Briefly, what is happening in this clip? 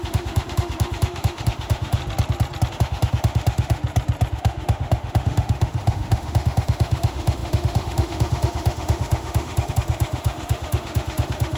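1939 Velocette MOV's 250 cc single-cylinder overhead-valve engine idling with an even exhaust beat.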